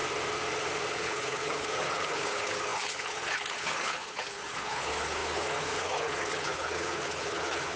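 UAZ 469 off-roader's engine and drivetrain running as it drives slowly over rough grass, heard from inside the vehicle, with a steady whine over the low engine hum that fades about three seconds in.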